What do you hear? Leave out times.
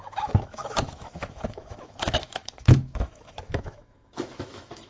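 Trading-card box being handled and opened, with cardboard knocks and rustling.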